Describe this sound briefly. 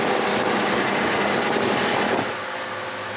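Ocean surf.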